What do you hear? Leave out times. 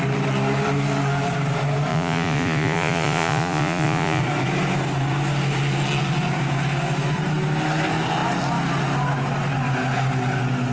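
Several banger racing cars' engines running hard around an oval track, many overlapping engine notes rising and falling as the cars accelerate and ease off, over a steady low drone.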